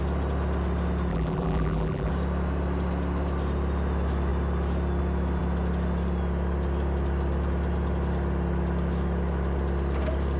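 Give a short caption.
Diesel engine of a heavy logging machine running steadily, heard from the operator's seat.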